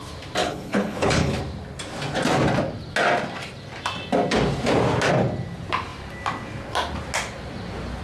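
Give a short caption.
Irregular knocks, clunks and cloth rustling as someone rummages through a room, handling a chair, furniture and clothes.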